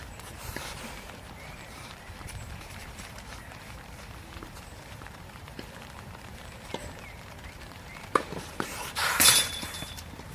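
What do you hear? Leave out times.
Tennis practice sounds: a player's footsteps and shoe scuffs on an artificial-grass court.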